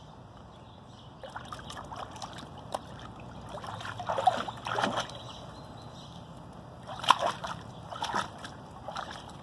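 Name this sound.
dog splashing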